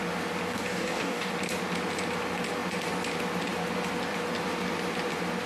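A hand screwdriver driving a small screw into a thin wooden plate: faint, scattered little ticks and creaks over a steady background hum.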